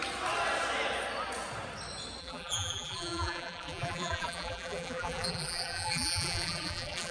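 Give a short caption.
Balls bouncing and being hit on a hardwood gym floor, echoing through a large gymnasium, with players' voices indistinct in the background.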